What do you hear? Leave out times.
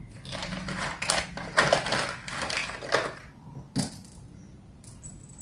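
Several cats crunching dry food off a tile floor.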